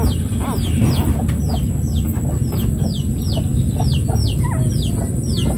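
A steady run of short, high-pitched peeps, each falling in pitch, two or three a second, over a constant low rumble.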